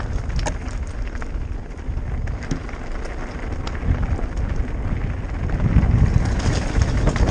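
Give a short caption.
Mountain bike riding fast down a rocky, gravelly trail: tyres crunching and rattling over loose stones and the bike clattering, with a constant low rumble of wind on the helmet camera's microphone.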